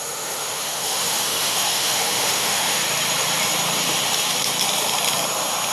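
Steady outdoor hiss with a constant high-pitched insect drone, a little louder after about a second, and a few faint clicks near the end.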